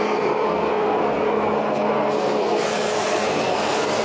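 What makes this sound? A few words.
steam locomotive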